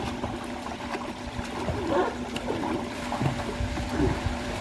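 Water splashing and churning as swimmers in inflatable rings kick and paddle across a swimming pool.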